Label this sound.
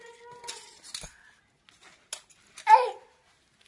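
flour sieve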